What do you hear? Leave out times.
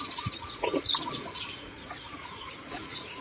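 Many small birds chirping and twittering in quick high runs almost without pause, with a few short clicks.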